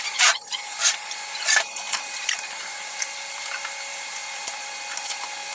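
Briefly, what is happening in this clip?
Workshop hand work: scattered clicks, taps and knocks of tools being handled.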